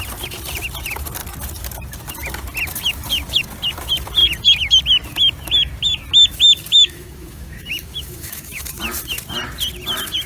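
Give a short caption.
Pekin ducklings peeping in quick runs of short, high calls that come in several bouts.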